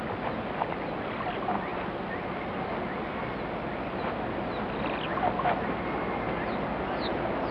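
Steady background noise at moderate level, with a few faint short high chirps in the last seconds.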